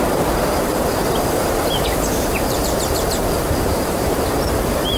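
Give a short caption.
Open-air ambience: a steady rushing noise that slowly swells and fades.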